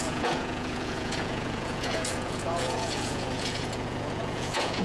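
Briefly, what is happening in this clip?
Tractor engine running steadily at road-repair works, with scattered knocks and clatter from the work going on around it.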